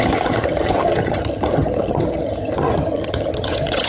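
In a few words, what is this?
card pack wrapper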